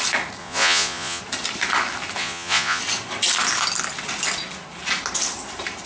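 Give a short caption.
Footsteps crunching and rustling over rough ground, in irregular short bursts.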